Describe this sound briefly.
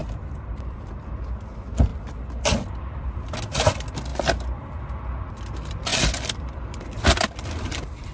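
Groceries being loaded into a car's rear cargo area: irregular knocks and thumps as bags and boxes are set down, plastic bags rustling and a key fob jangling, over a steady low rumble.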